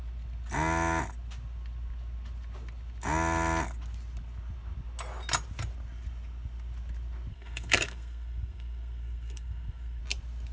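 Electric desoldering gun's vacuum pump running in two short bursts of about half a second each, roughly two and a half seconds apart. Two sharp clicks follow later, the second one the loudest sound.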